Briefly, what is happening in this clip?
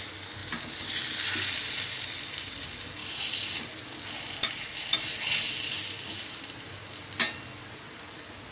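Egg omelette sizzling in oil in a small metal tempering ladle while a metal spoon scrapes under it and turns it over.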